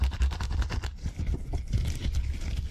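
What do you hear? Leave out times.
Thin disposable rubber gloves rubbing, snapping and crinkling in fast, busy hand movements close to a microphone, a dense crackly rustle.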